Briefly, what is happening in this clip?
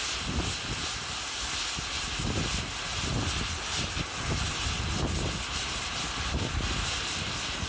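Steam locomotive pulling a train of coaches out slowly: steam hiss with slow, spaced exhaust beats, over heavy wind noise on a phone microphone.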